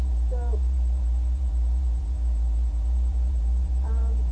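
Steady, loud low hum that does not change, with fainter steady tones above it.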